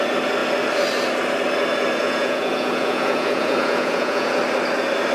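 Radio-controlled model wheel loader running, a steady mechanical hum with several held tones, as it backs up and lifts its loaded bucket.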